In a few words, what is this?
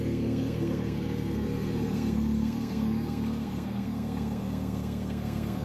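jet ski engine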